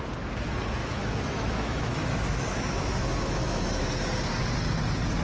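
Road traffic noise: a steady rumble of passing vehicles that grows slightly louder, with a faint high whine rising and falling partway through.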